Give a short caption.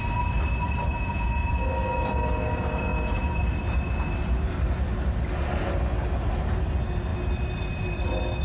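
Loaded freight cars (covered hoppers and tank cars) rolling slowly past with a steady rumble of wheels on rail.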